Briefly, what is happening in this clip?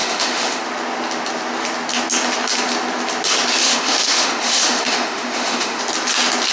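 A paper envelope being opened and its contents handled.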